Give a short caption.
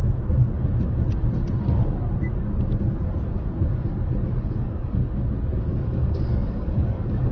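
Road noise inside a car's cabin at highway speed: a steady low rumble of tyres and engine, with a few faint ticks now and then.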